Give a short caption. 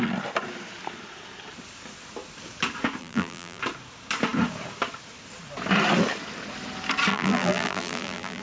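Raw chicken pieces being stirred into spice paste in a large aluminium cooking pot with a long ladle.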